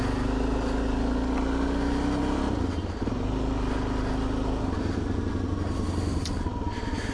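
Motorcycle engine pulling away and accelerating, its pitch rising for about three seconds, with a short break in the engine note about three seconds in, then running steadily. Heard from a mic inside the rider's helmet.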